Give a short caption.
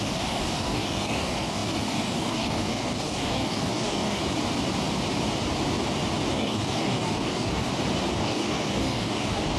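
Reservoir water overflowing a dam's stepped spillway and running down the sloping apron: a steady, unbroken rushing of falling water.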